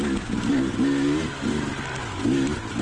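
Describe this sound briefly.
Two-stroke dirt bike engine being ridden hard, revving up and down over and over as the throttle is opened and closed.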